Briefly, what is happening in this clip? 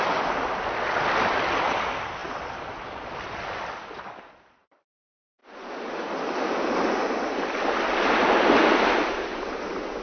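Ocean surf.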